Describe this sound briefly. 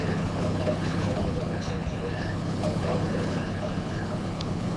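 Lifeboat's diesel engines running steadily at idle on the slipway before launch, a low hum.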